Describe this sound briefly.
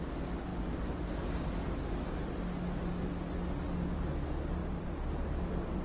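Wind rushing over the microphone on the open deck of the ferry Kitakyushu II, over the steady low hum of the ship's engines and the rush of the sea.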